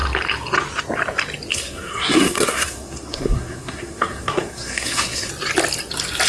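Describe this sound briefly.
Close-miked chewing of cheesy carbonara fire noodles with sausage and bacon: wet mouth sounds with many short, sharp clicks all through.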